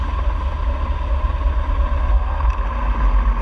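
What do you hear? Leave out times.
Honda CBR600RR's inline-four engine starting up and running steadily at idle, heard close up through an on-bike camera.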